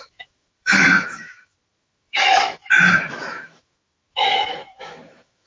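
A man's forceful exhalations while working a kettlebell: six short puffs of breath, one to two seconds apart, in time with the exercise.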